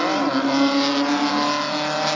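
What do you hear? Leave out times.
Off-road race buggies running flat out on a dirt course, their engines revving up and down through the gears, at times two engines at once.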